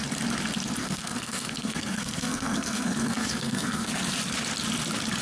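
Tap water running steadily from a faucet into a sink.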